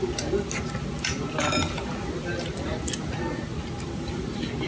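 Metal spoon and fork clinking and scraping against a glass bowl while scooping up food, a handful of sharp clicks in the first two seconds, the loudest a little over a second in.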